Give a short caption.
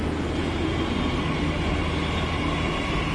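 Delhi Metro electric train running, a steady rumble of wheels on rail with several steady high tones over it.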